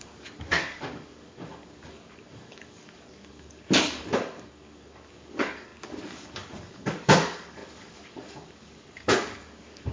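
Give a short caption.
A house cat grooming itself, its tongue licking its fur in irregular short clicks, a few of them louder than the rest.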